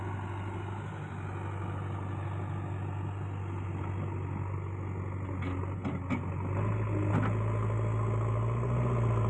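Diesel engine of a JCB 3DX backhoe loader running steadily as the machine works its front loader bucket through soil, with a few sharp knocks about six to seven and a half seconds in. The engine gets louder from about seven seconds in and again near the end.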